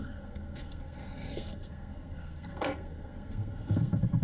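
Small clicks and taps of tools and parts on an opened smartphone, with one sharp click a little before three seconds in, over a steady low hum. Near the end a loud low rumble that pulses rapidly comes in and covers them.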